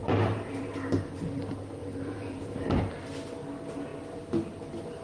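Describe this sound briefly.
Overhead kitchen wall-cabinet doors being opened and shut by hand. There are five sharp knocks as the doors close.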